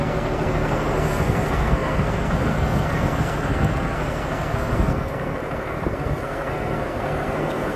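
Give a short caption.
The Cummins ISX inline-six diesel of an International 9900i tractor, idling steadily.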